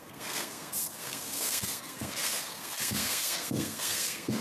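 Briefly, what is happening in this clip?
A person shifting and stepping away across the floor near the microphone: rustling with a run of soft, irregular thumps.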